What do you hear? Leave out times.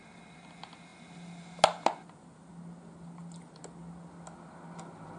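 Sharp plastic clicks of a Trix Mobile Station model-railway controller's buttons and speed knob being worked, about eight of them.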